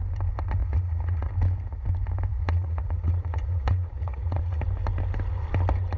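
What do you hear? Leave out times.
Steady low rumble of wind and road vibration from a bicycle ride on wet pavement, picked up through a handlebar-mounted action camera. Frequent small knocks and rattles from bumps in the road run through it.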